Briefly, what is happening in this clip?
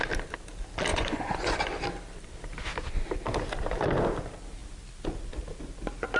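Scattered small clicks, knocks and metal-on-wood handling sounds as a Weatherby 18i Deluxe semi-automatic shotgun is assembled, with the barrel and forend being fitted to the receiver.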